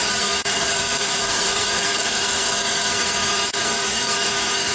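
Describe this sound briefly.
Loud, harsh, digitally distorted drone made of many steady held tones over a buzzing noise.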